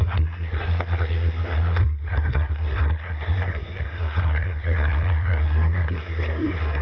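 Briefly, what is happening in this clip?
Water sloshing and splashing around a GoPro mounted on the nose of a surfboard, under a heavy low rumble of water and wind buffeting the camera housing.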